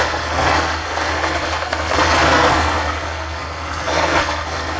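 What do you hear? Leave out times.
Ocean surf breaking and washing on a shore.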